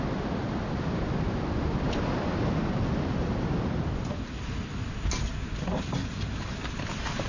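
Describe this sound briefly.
Steady rushing noise of wind and surf on an open beach.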